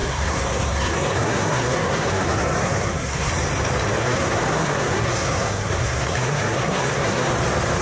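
A classic car's carbureted eight-cylinder engine idling steadily with the air cleaner off while a carbon-cleaning fluid is poured into the open carburetor. The engine has low compression on two cylinders, which is blamed on carbon-gummed piston rings.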